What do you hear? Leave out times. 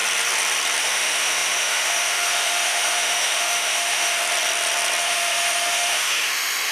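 Electric angle grinder with a cutting disc running continuously as it grinds a slot lengthwise through a wooden board, a steady motor whine under the rasp of the disc in the wood.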